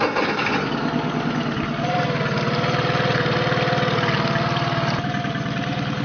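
Outboard boat motor starting up and running steadily with its lower unit in a tub of fresh water, being flushed of salt water; uneven at first, it settles into an even idle, with the pitch rising a little about two seconds in.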